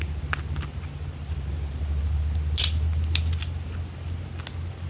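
Small clicks and taps of glass nail polish bottles and their screw caps being handled and swapped, with one sharp, loud click about halfway through. A faint low hum runs underneath.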